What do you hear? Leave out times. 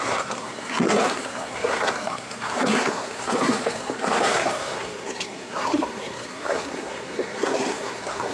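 Irregular splashing in shallow river water as a stingray thrashes at a person's legs.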